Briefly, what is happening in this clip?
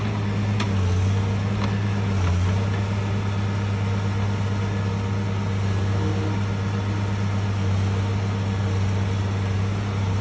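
Caterpillar log loader's diesel engine running steadily with a strong low hum.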